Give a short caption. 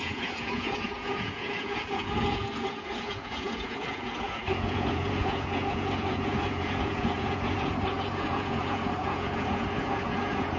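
Massey Ferguson 9500 Smart tractor running steadily under load, driving a tractor-mounted chain trencher that cuts and lifts soil.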